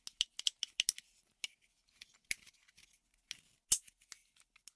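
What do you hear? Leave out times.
Sharp, separate plastic clicks from small fidget toys being handled, including the buttons of a controller-shaped fidget pad being pressed.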